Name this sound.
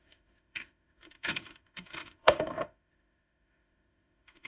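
toy train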